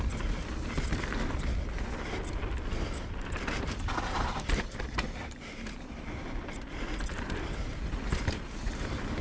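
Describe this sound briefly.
Mountain bike descending a dirt trail, heard through an action camera's microphone: a steady rush of wind on the microphone and tyre noise, with frequent knocks and rattles from the bike over bumps.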